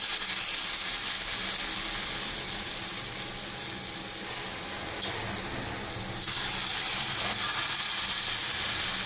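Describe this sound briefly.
Rice-flour and onion batter sizzling as it deep-fries in hot oil in a kadai.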